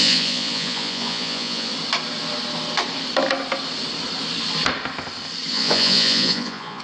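Cold water running from the faucet into the kitchen sink drain while the food waste disposal motor hums steadily without spinning: the disposal is jammed (locked up). A few sharp knocks come in the middle.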